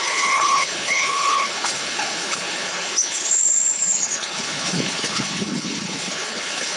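Infant macaque giving two short, clear whimpering coo calls about a second apart, the cry of a baby whose mother will no longer nurse it. About two and a half seconds in, a single high, thin whistle rises, holds and falls away.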